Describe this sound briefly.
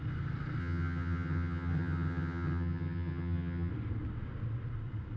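Motorcycle engine running while riding along, with a steady rumble and road noise.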